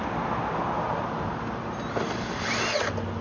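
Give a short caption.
A cordless drill driving Phillips screws into a scooter's plastic front fairing.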